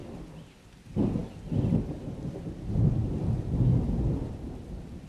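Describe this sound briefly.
Wind buffeting the microphone.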